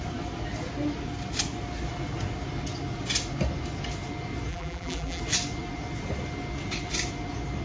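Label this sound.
knife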